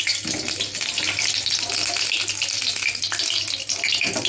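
Malpua batter deep-frying in hot oil in a steel karahi: a steady sizzle with dense, fast crackling pops.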